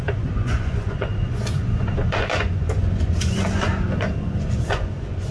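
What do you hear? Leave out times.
Cardboard glove box being handled: scattered taps and scrapes as the inner tray slides out of its paperboard sleeve.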